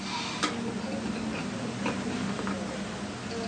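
A person eating a hard tamarind candy: faint mouth sounds with a couple of sharp clicks about half a second and half a second in, then a few fainter ticks, over a steady low hum.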